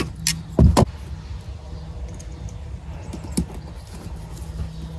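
Needle-nose pliers squeezing a Scotch lock T-tap connector shut on a car wiring harness. It gives two sharp plastic snaps in quick succession about a second in, with a few lighter clicks of tool and connector handling around them.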